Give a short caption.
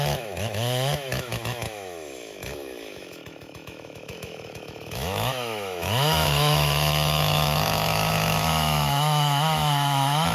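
Stihl MS440 two-stroke chainsaw cutting into a tree trunk at full throttle.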